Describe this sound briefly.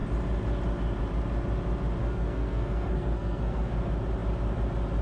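Kubota KX057-4 mini excavator's diesel engine running steadily at working revs, heard from the operator's cab while the machine levels soil.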